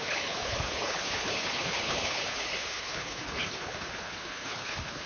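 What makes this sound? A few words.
ocean waves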